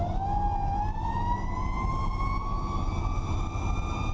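Fire truck siren winding up, its pitch rising slowly for about three seconds and then holding steady, over the low running of the 2003 Pierce Dash ladder truck's diesel engine.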